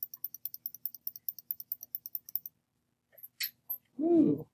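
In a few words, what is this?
computer mouse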